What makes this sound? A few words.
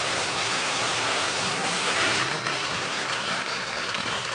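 firecrackers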